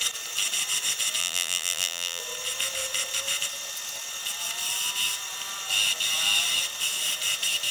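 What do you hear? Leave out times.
Pillar drill press running with a small metal part pressed against the tool spinning in its chuck: a steady high-pitched scraping buzz as rust is taken off the part.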